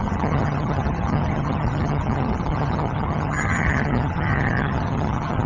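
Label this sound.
crow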